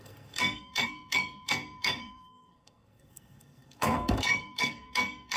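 A small 8-ounce hammer striking the brake rotor and hub of a truck's front wheel, each blow ringing metallically, to knock the stuck hub off the spindle. There are two runs of about five blows each, about three a second, with a pause of about two seconds between them.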